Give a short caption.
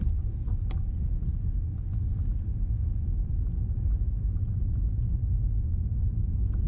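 A car driving along city streets: a steady low rumble of engine and road noise, with a few short clicks or knocks here and there.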